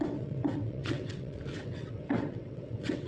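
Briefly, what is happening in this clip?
Cleaver chopping spring onions on a wooden chopping block: an uneven run of knocks of the blade on the wood, a few much louder than the rest.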